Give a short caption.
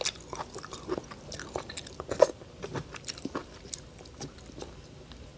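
Close-miked eating sounds: the shell of a cooked lobster claw clicks and cracks as the meat is picked out by hand, with chewing in between. The clicks come irregularly, a few louder ones standing out.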